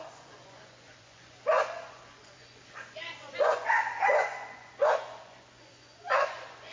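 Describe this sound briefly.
Dog barking repeatedly while running an agility course.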